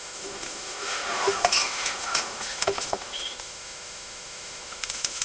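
Soft taps and rustles on a plastic sheet as small dabs of wet urad dal batter are pinched onto it by hand, over a steady hiss. A few sharper clicks come near the end.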